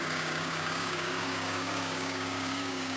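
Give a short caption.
Engine of a lifted Ford Ranger mud truck on tractor tires, revving hard under load while dragging a stack of tires.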